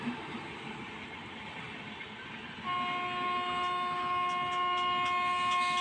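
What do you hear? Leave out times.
Indian Railways WAP7 electric locomotive and passenger coaches approaching and passing, the rumble of the wheels on the track growing louder.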